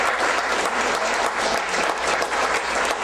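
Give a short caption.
An audience applauding, breaking out abruptly and keeping up a dense, even clapping.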